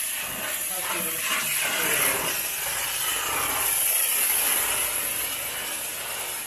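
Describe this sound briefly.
Handheld steam cleaner hissing steadily as its nozzle is worked over a stainless-steel sink and the counter beside it, steaming the surfaces to kasher them.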